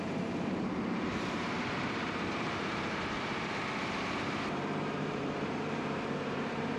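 Mercedes-Benz 1120 truck driving along a gravel track, heard from its side: a steady rushing of tyres on gravel and passing air, with the engine faint. The rushing cuts off suddenly near the end.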